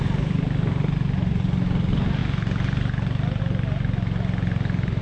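Engine of a long wooden river boat running steadily at a constant pitch while under way, with water rushing along the hull.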